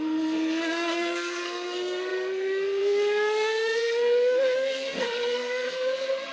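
1991 Ferrari 643 Formula 1 car's V12 at full throttle, exhaling through equal-length headers joined by short pipes: a high wail that climbs steadily in pitch as the revs build, with a brief break about five seconds in before it climbs on.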